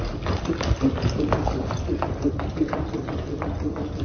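Horse's hoofbeats in soft arena dirt at a lope, a quick run of muffled thuds a few to the second, loudest about a second in as the horse passes close, then fading as it moves away.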